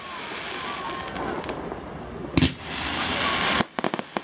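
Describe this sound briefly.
Aerial fireworks display.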